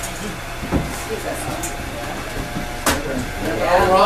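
Electric potter's wheel running with a steady hum under quiet background talk, and a single sharp click about three seconds in.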